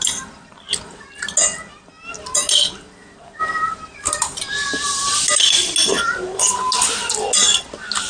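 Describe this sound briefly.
Metal spoon and fork clinking and scraping against a plate while eating.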